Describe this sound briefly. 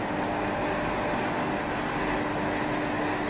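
Rotary drum dryer and centrifugal exhaust fan of an organic fertilizer production line running.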